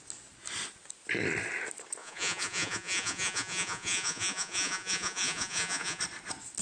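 A coin scratching the coating off a scratch-off lottery ticket, heard as a quick run of many small rasping strokes through the second half. A brief vocal sound from the person comes about a second in.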